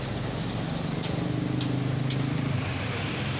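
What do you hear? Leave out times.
GR12W diesel-electric locomotive running light while shunting.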